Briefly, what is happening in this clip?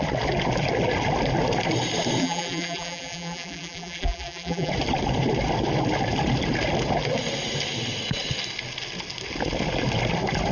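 Scuba diver breathing through a regulator underwater.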